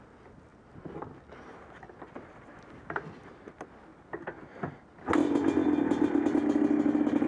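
A few light knocks, then the two-stroke single-cylinder engine of a Yamaha Blaster ATV fires and starts suddenly just past halfway and runs fast and steady. Near the end its speed and pitch drop.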